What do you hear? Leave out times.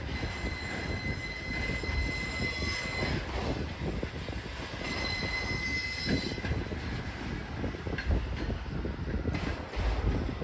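Freight train of autorack cars rolling past: a steady rumble and clatter of steel wheels on rail.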